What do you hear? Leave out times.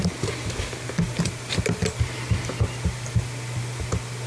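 Scattered computer keyboard keystrokes and mouse clicks, irregular and separate.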